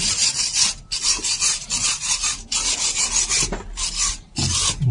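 Harsh rasping, scraping strokes against metal at an off-road Mitsubishi Pajero's front wheel hub, in about four runs of a second or so with short breaks between them.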